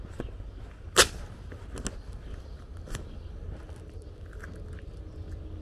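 Footsteps of someone walking along an asphalt lane, about one step a second, with one sharp click about a second in that is much louder than the rest, over a low steady rumble.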